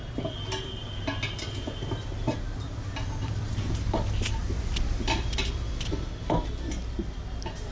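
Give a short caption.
A steel tyre lever clinking and scraping against a motorcycle's alloy wheel rim as a new tyre is levered onto it by hand: irregular metal taps and clicks over a steady low hum.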